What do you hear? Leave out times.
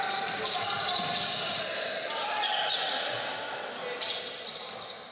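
Basketball bouncing on a wooden gym floor during play, with players shouting to each other and the sound ringing around a large sports hall.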